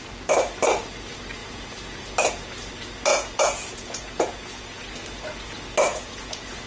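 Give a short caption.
Stainless steel mixing bowl clinking and ringing as seasoned spinach is tossed and mixed in it.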